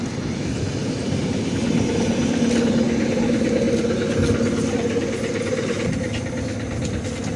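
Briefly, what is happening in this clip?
ED9M electric multiple unit humming steadily at the platform.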